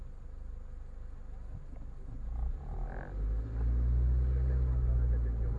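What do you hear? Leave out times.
Car engine idling, a steady low hum heard from inside the cabin.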